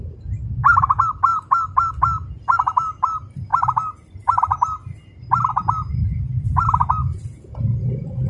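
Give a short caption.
Zebra dove (perkutut) cooing: short rattling coos near the same pitch.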